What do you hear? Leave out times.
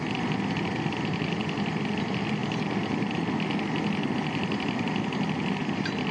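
Small burner firing a homemade aluminum-melting furnace, running steadily as the furnace heats up.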